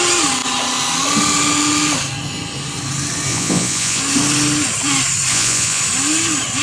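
Huina RC excavator's electric drive motors whining in short runs, pitch rising and falling as the boom swings and the bucket lifts and dumps, with a single click about three and a half seconds in.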